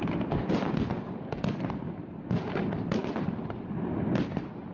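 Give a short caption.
Aerial fireworks display: shells bursting in rapid succession, the bangs overlapping in a dense, unbroken barrage.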